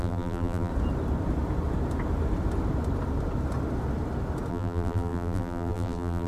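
Camper van driving slowly, with a steady low rumble of engine and road noise heard inside the cab.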